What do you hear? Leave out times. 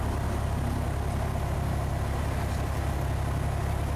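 Cessna 172's piston engine and propeller running steadily, heard from inside the cabin, with no change in pitch.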